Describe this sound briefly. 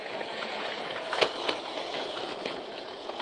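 Battery-powered Plarail toy train running along blue plastic track, heard from a camera riding on it: a steady rolling rattle of its small motor and wheels.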